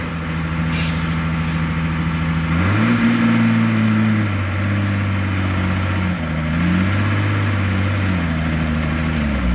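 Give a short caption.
Mercedes-Benz dump truck's diesel engine labouring uphill on a steep loose-stone track under a load of building material, its revs repeatedly sagging and picking up again.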